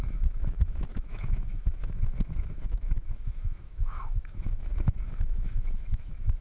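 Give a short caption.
Mountain bike rolling over a rough dirt and rock singletrack: the frame and components rattle and knock over bumps in quick, irregular succession over a steady low rumble of tyres and air on the bike-mounted microphone.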